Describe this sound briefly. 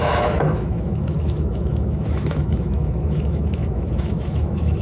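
Soft squishing and scraping of a butter knife pressing cream cheese filling into the slits of a raw chicken breast.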